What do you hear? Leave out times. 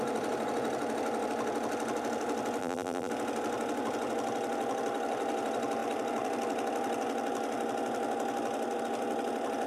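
Domestic sewing machine stitching free-motion quilting through a quilt sandwich.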